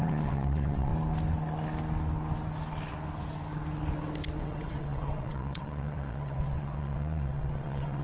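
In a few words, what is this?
engine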